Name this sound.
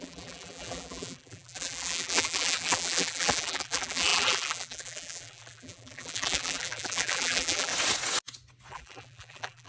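packaging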